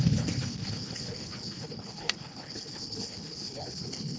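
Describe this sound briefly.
Steady high-pitched insect chorus chirring without a break.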